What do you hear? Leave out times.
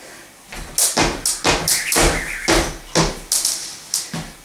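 Jump rope slapping a laminate floor and feet landing in short runs of skips, broken by pauses where the rope stops, as when it catches and the jumper restarts.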